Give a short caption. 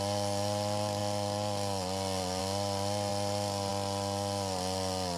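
Stihl MS 381 two-stroke chainsaw running at full throttle, ripping lengthwise through a red meranti log. Its pitch holds steady with brief dips as the chain bites.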